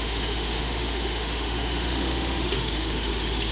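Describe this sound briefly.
Diesel engine of a CAT tracked excavator running steadily as it works.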